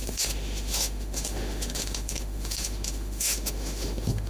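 Masking tape being torn down to a narrower strip and handled: a few short rips and crinkles.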